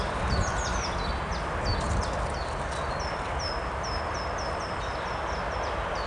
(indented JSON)
{
  "title": "Braník woodland above the station, Nad Údolím, Praha, Czechia - Braník woodland above the station",
  "date": "2022-04-06 11:33:00",
  "description": "This track sound very noisy, but it is quite representative of what is heard here. All the roads, railways and tram lines running along the valley beside the river Vltava create the constant rushing aural background to the whole area where ever you are. This spot is in woodland, but just above the multiple transport systems. On this recording a nuthatch calls, trams squeal and the almost lost loudspeakers announce an incoming train to Braník station. It is windy. At the end a single train engine passes very close on the upper railtrack.",
  "latitude": "50.03",
  "longitude": "14.41",
  "altitude": "227",
  "timezone": "Europe/Prague"
}